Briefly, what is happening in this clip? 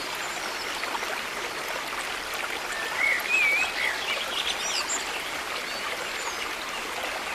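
Steady rush of running water, with birds chirping.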